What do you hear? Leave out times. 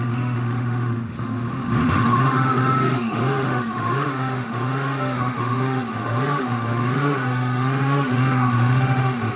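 Ski-Doo Summit 850 turbo snowmobile's two-stroke twin engine running on its first start after the broken exhaust was welded up, idling with the revs rising and falling.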